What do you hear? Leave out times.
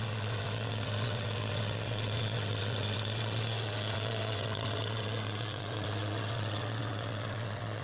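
Farm tractor's diesel engine running steadily under load as it pulls a tillage implement across a field.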